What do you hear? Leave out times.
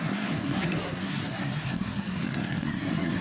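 Trials motorcycle engines running at low revs.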